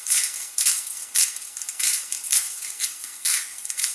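Hand-twisted salt grinder grinding salt in short gritty crunches, about two a second.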